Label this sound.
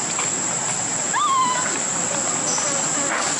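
macaque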